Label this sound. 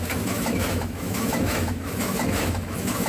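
packing machine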